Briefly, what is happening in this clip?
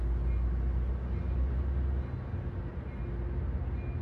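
Sounder commuter train at a station.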